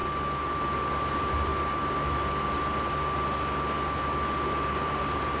haan, marktpassage, tiefgarage - haan, marktpassage, tiefgarage, lüftung
lüftungsgebläse in der tiefgarage
soundmap nrw:
social ambiences, topographic fieldrecordings